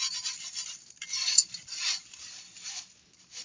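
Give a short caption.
Dry poha flakes rattling and rasping against a perforated stainless-steel plate as it is shaken quickly and steadily to sift out fine crumbs and dust.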